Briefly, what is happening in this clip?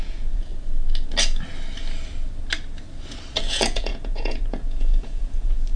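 Small hand tools clicking and scraping on metal hardware while a ground-bond wire's terminal is crimped and its nut is tightened down. Scattered short clicks.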